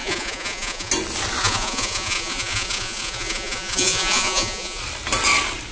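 Boiled vegetables and spice paste sizzling in hot oil in a metal kadai while a metal spatula stirs them, scraping against the pan a few times. The sizzle is the masala-frying (kashano) stage, the paste having already released its oil.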